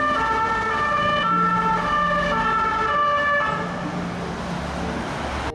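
Two-tone emergency siren of a French police vehicle, alternating between two pitches, with street traffic behind it. Near two-thirds of the way in the siren stops and only the traffic hiss goes on, until it cuts off suddenly shortly before the end.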